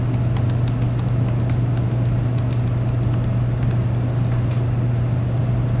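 Scattered light clicks of typing on a laptop keyboard over a steady low hum in the room.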